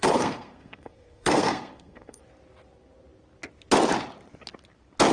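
Ruger SR9 9mm pistol firing four shots: two about a second apart, a pause of over two seconds, then two more. Each shot has a short ringing tail, with faint clicks between shots.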